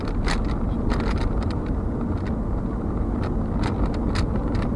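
Steady low rumble of engine and tyre noise inside a moving car's cabin, with a few scattered light clicks.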